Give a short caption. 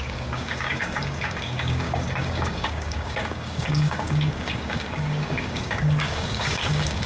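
Hot oil sizzling with scattered crackles as an egg fries on a tortilla in an enamel frying pan.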